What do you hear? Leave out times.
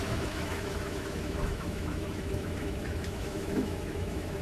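Steady sizzle and hum of a food-trailer kitchen's griddle and deep fryer, broken by a few sharp knocks and clatters of utensils.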